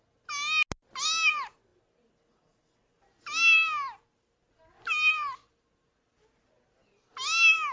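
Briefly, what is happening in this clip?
Kitten meowing: one long, slowly falling meow.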